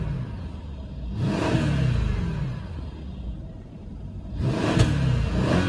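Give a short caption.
Mercedes-Benz S63 AMG's twin-turbo V8 idling while parked.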